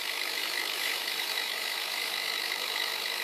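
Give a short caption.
Aquarium pump running in a steady, even hum with a faint high whine.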